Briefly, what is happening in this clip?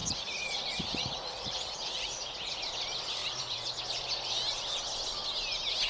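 A flock of American goldfinches twittering steadily in a thick chorus of high, thin chirps.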